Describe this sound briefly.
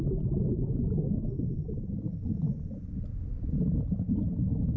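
Muffled underwater rumbling and gurgling heard through a GoPro housing: a diver's breathing bubbles and water rushing past the camera as it moves along the hull.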